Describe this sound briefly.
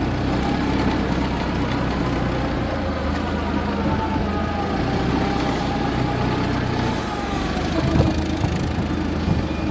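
Forklift engine running steadily as the forklift drives, heard from on board, with a faint wavering whine above the engine note.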